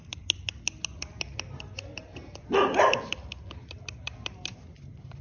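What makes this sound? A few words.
dog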